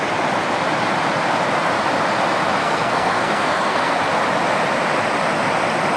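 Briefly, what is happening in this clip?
Tanew river water rushing over a run of small cascades formed by low rock ledges: a steady, even rush with no pauses.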